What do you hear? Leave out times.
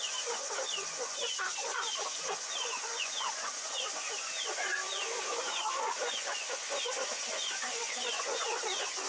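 Mixed flock of hens, black Australorps and Light Sussex, clucking and calling off and on. A steady high hiss and a constant rapid high chirping run beneath the calls.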